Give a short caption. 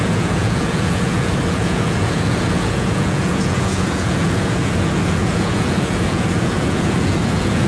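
Potato harvester running in the field, its chain elevator conveying potatoes up into a truck driving alongside, over a steady engine drone.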